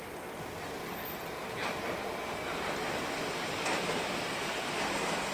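Vintage Milan Class 1500 ('Ventotto') tram running along street track as it approaches, growing louder, with two sharp clicks from the track about one and a half and three and a half seconds in.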